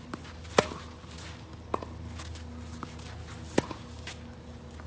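Tennis rally on a hard court: three sharp hits of racket on ball, the near player's two loud and the far player's fainter one between them, with fainter taps in between.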